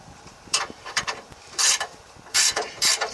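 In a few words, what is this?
ratchet wrench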